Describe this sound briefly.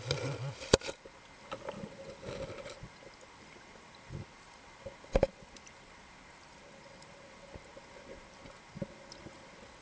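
Muffled underwater sound from a submerged camera: water moving and rubbing against it, with scattered clicks and knocks.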